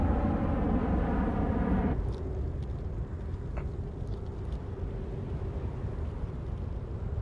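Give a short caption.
Wind buffeting the microphone.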